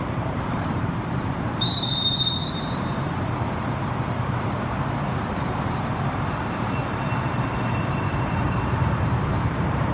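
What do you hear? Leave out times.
Ottawa LRT light-rail train (Alstom Citadis Spirit) at a platform.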